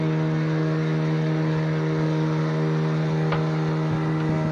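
A boat engine running steadily at cruising speed, a constant hum over the rush of wind and water, with a brief click about three seconds in.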